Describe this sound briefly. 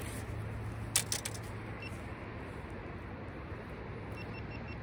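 Steady low outdoor rumble with a few sharp clicks and rustles from handling a freshly caught perch and the fishing rod.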